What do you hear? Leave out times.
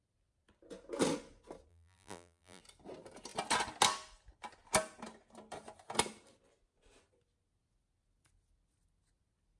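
Close, sticky crackling and clicking of glossy slime and small supplies being handled, in two stretches with a quieter gap between and sharp clicks standing out.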